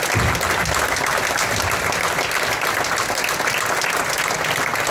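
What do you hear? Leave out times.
Audience applauding.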